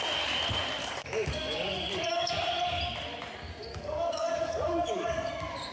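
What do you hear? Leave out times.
Basketball game in a reverberant sports hall.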